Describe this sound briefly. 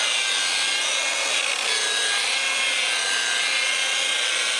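Corded electric rotary polisher running with a foam pad pressed against a van's painted body panel, polishing in glaze: a steady motor whine whose pitch wavers slightly as the pad is worked across the paint.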